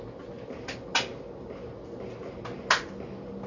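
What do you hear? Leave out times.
A handful of short, sharp clicks and knocks from things being handled and set down while tidying.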